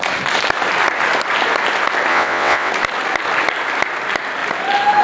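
Audience applauding, with one clapper close by standing out at about three claps a second; the applause dies down near the end.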